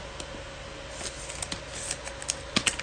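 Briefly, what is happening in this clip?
Trading card being slid into a clear plastic penny sleeve and rigid top loader.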